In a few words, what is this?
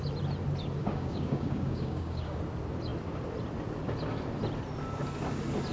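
bird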